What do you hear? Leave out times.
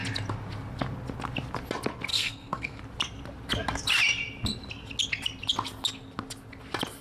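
Tennis rally on an outdoor hard court.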